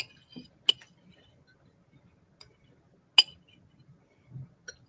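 Metal spoon clinking against a white ceramic bowl of stew while eating: three sharp clinks, the loudest about three and a half seconds in, with a few fainter taps between.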